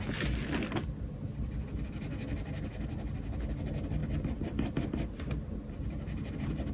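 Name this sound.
pencil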